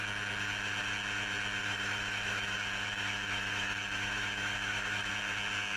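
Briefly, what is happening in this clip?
Paramotor engine running steadily in flight, with a constant hiss of air.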